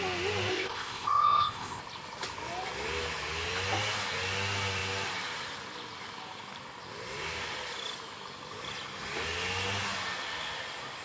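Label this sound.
monkey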